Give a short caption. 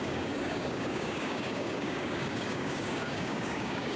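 Double-stack intermodal freight train's container cars rolling past, a steady rumble with wheels clicking over the rail joints.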